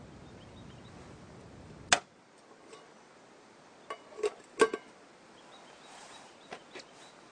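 Lid of a titanium cook pot clinking against the pot. One sharp click comes about two seconds in, then a cluster of lighter metallic clinks with brief ringing around the middle as the lid is lifted off and set back on, and a couple of faint clicks near the end.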